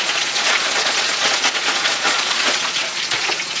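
Battered swai fish fillets frying in hot oil in a cast iron skillet: a steady crackling sizzle.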